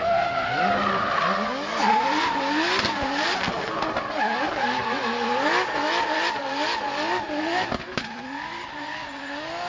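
BMW M3 drift car's engine revving up and down in quick repeated cycles as it spins donuts, over the hiss and squeal of sliding rear tyres, with a few sharp cracks.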